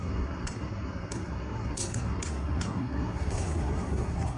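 Wood fire crackling: scattered sharp pops at irregular intervals over a faint steady low background.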